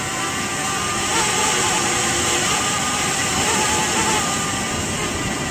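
DJI Mavic Mini drone hovering close by: a steady propeller whine of several pitched tones that waver slightly, over a steady rushing noise.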